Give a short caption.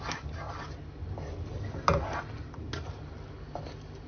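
Wooden spatula stirring thick dal in a nonstick frying pan: soft scraping and rubbing against the pan, with a few sharper knocks on the pan.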